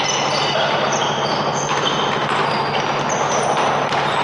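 Basketball being dribbled and bounced on a hardwood court, with sneakers squeaking in short high chirps and a steady background din of the gym.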